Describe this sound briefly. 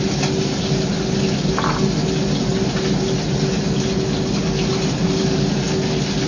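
Kitchen range hood extractor fan running steadily: a constant rushing of air with an even motor hum.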